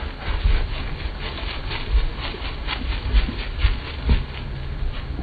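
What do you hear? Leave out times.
Small wet dog moving about on carpet: faint, irregular light ticks and scuffs of paws and fur.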